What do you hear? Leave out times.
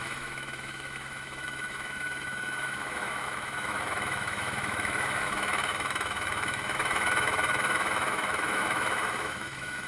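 Bell 206 JetRanger helicopter hovering overhead: a steady turbine whine over the rotor and engine noise, swelling and easing slightly in loudness.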